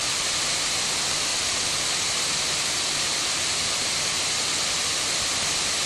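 Steady background hiss with a faint low hum, unchanging throughout: room tone and microphone noise, with no distinct events.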